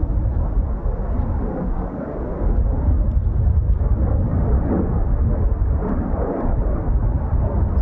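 Jet engine noise from a Eurofighter Typhoon's twin turbofans as it flies past in the circuit: a loud, steady deep rumble that swells slightly about two and a half seconds in.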